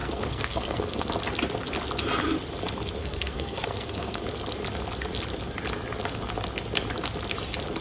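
Pot of noodle broth at a rolling boil: steady bubbling with many small pops.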